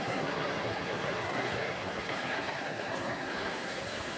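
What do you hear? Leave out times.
Ballast train's loaded hopper cars and conveyor car rolling past at speed.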